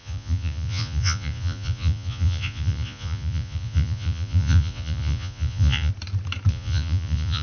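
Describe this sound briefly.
Typing on a custom-built mechanical keyboard.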